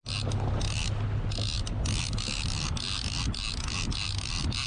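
Large conventional saltwater fishing reel being cranked, its gears giving a rhythmic rasping whir about two to three times a second with each turn of the handle, over a low steady hum.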